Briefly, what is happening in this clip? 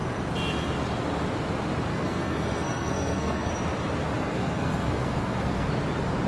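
Steady city traffic noise.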